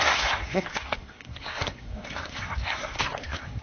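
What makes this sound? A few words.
water splashing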